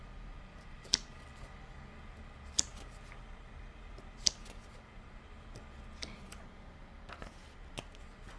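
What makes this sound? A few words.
book pages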